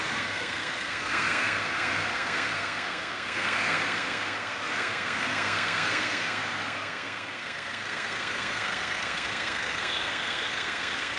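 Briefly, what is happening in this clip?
Diesel engine of a brand-new Buraq B-4100 tractor running steadily, being tried out for how it sounds.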